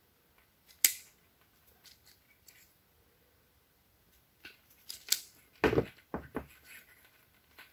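Hand crimping tool clicking and snapping shut on wire pin terminals, with light handling of the wires: one sharp click about a second in, then a cluster of clicks near the middle to late part.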